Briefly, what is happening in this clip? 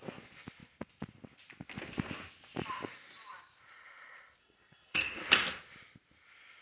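A back door being opened amid footsteps and small handling knocks.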